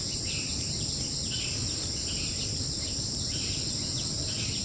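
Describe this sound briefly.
Steady, high-pitched insect chorus.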